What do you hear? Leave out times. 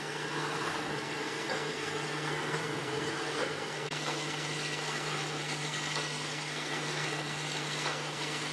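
Automatic wire mesh welding machine running: a steady electrical hum under a dense mechanical clatter.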